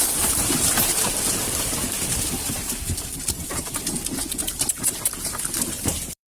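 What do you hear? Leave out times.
Horse-drawn cart moving along a muddy, waterlogged track: a steady noisy rush with frequent irregular knocks and rattles.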